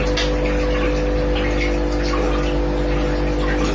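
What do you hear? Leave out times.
Aquarium filtration and aeration running: a steady electric hum with water bubbling and trickling at the surface. A few sharp clicks stand out.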